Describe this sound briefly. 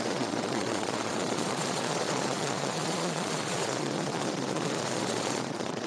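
Personal watercraft under way, its engine and the rush of water making a loud, steady noise.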